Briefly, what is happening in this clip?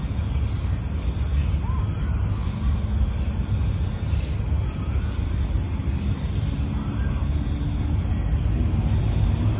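Outdoor ambience: a steady high-pitched insect drone, likely crickets, with a few faint, scattered bird chirps over a constant low rumble.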